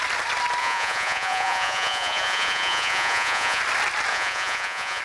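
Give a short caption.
Theatre audience applauding steadily.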